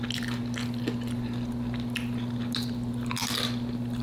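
Close-miked chewing of crunchy food, with scattered crisp crunches and a short run of louder ones about three and a half seconds in, over a steady low hum.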